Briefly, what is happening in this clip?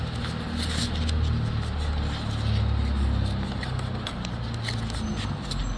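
A vehicle engine rumbling.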